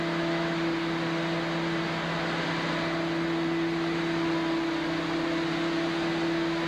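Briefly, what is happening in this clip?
Steady shipboard machinery hum with a loud hiss, the kind of constant drone heard in an aircraft carrier's hangar bay.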